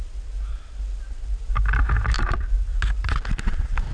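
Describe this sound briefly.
Handling noise from a GoPro being picked up and carried: a low rumble on the microphone.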